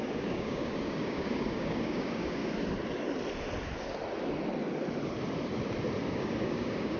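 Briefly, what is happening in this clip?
Steady rush of shallow river water running over rocks and a small rapid.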